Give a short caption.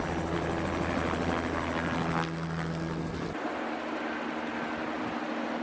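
Helicopter running at close range.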